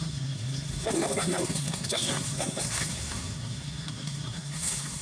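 Macaques moving through dry leaf litter: a burst of rustling and crackling about a second in, a second brief crackle soon after, then quieter scuffling, over a steady low hum.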